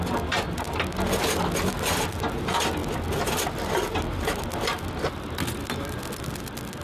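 Irregular metallic clicks and clanks of large cartridges being handled and seated in a deck gun's ammunition feed, over a steady low rumble.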